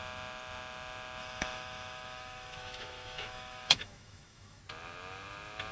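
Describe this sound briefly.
Computer-cooler fans, run on 12 V from a van's dashboard, giving off a faint steady electric whine that is heard only with the engine off.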